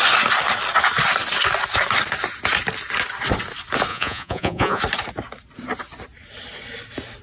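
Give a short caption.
Paper pages of an altered Reader's Digest hardback junk journal being flipped and handled, rustling and crinkling in irregular bursts.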